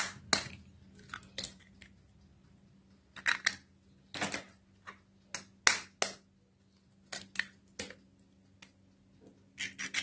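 Eggs being cracked into a plastic mixing bowl: short sharp taps and cracks of eggshell against the rim and breaking open, in small scattered clusters.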